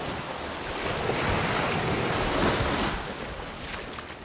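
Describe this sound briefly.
Surf washing on a shore.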